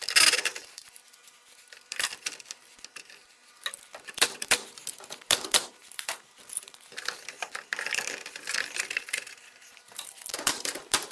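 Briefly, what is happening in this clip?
Clatter and sharp knocks of tools on the metal breaker panel and wood framing.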